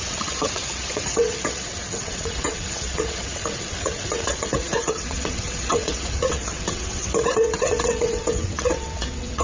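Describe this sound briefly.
Flaked saltfish hitting hot oil in a large metal pot and sizzling, while a metal spoon scrapes and taps it out of a stainless steel bowl, with many sharp clicks and brief metallic squeals.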